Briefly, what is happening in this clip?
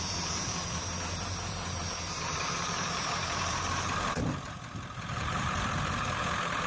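Ford 7.3-litre Powerstroke V8 turbo diesel idling steadily.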